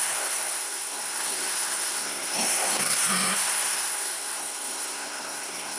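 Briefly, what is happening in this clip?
Small two-stroke chainsaw cutting walnut tree limbs.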